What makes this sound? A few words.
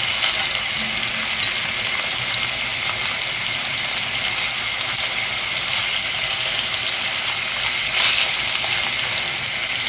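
frying meat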